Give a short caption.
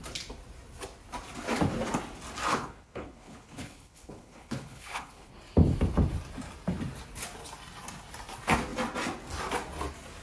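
Irregular scraping, rubbing and knocking from hand work on building materials, with a few heavy thumps.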